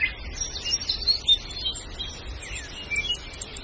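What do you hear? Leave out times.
Birds chirping in short calls and quick pitch glides scattered throughout, over a steady low hum.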